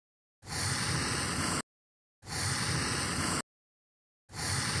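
Three bursts of steady hiss, each a little over a second long, each starting abruptly and cutting off into dead silence.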